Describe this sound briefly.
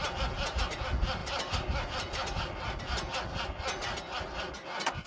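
Ford 5.0-litre fuel-injected V8 cranking over on its starter with an even, rapid beat, not catching.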